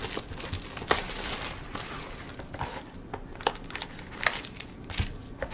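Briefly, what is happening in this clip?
Wrapping crinkling and tearing as a sealed Panini Gold Standard football card box is opened and its gold-wrapped pack is handled.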